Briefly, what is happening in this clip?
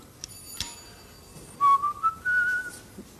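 A person whistling a short tune of a few notes.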